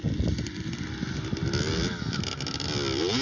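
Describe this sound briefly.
Kawasaki KX 250 dirt bike engine revving hard as it climbs loose sand, its pitch rising and falling with the throttle.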